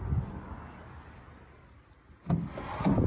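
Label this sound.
van door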